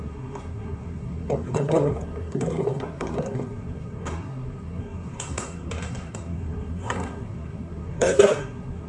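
Chunks of raw potato, sweet potato and other cut vegetables dropped and spread into a metal roasting pan, knocking and clattering against the pan in several bursts, the loudest near the end. A steady low hum runs underneath.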